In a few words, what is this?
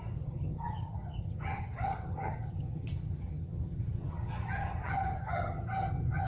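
animal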